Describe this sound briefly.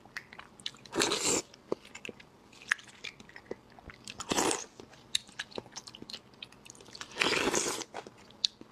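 Close-miked eating of spicy beef bone marrow: wet chewing and lip-smacking clicks, broken by several longer slurps as the soft marrow is sucked from the bone.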